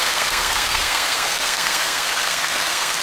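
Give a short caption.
Steady hiss of water splashing from a garden fountain into its basin, even throughout.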